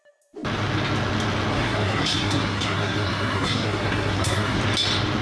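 A loud, steady mechanical hum with a low drone, like a running shop machine, starting abruptly about half a second in, with a few short clicks from tools working in the engine bay.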